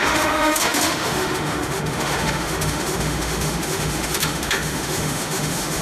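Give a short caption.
Automatic single-wire chain link fence machine running.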